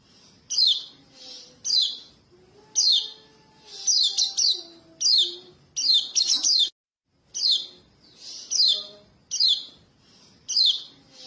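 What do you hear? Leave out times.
Young white-eyes (kecial kuning) calling to their parents.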